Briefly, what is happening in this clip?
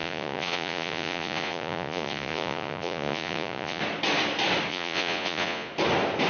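A row of metal trash cans beaten with drumsticks in a fast, steady percussion rhythm.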